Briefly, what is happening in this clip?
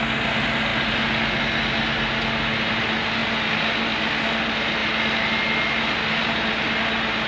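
Diesel engine of an asphalt paver running steadily, with a constant hum.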